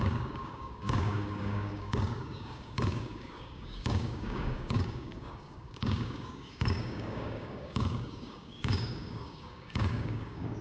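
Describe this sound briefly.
Basketball dribbled hard on a concrete court: sharp bounces in a steady, even rhythm, as in a continuous ball-handling drill.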